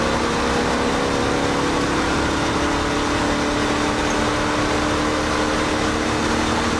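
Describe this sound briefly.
Dodge Ram pickup's 5.9-litre V8 heard from inside the cab: idling.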